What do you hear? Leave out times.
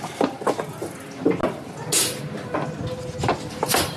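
Wooden boards being handled on a workbench: scattered knocks and clunks of wood set down and bumped together, with two louder knocks.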